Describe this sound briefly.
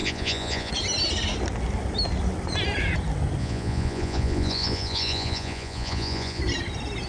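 A large flock of feral pigeons and gulls feeding on the ground, with wings flapping as birds take off and land, and short high gull cries scattered throughout.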